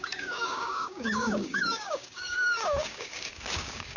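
Cocker spaniel puppies whining: a run of short, high whines and yelps, several sliding down in pitch, that stops about two and a half seconds in.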